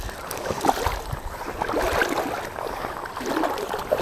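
Shallow creek water sloshing and splashing around a hooked trout being played close in.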